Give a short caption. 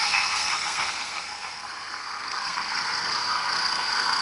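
Train-Tech SFX10 steam sound unit in a 00 gauge model train, playing tinny steam-locomotive chuffs through its small speaker.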